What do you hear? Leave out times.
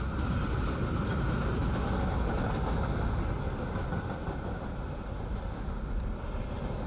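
Freight wagons rolling past at speed close by, a continuous rumble of steel wheels on rail with scattered clatter.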